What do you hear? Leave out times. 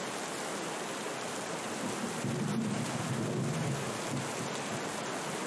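Steady rain falling.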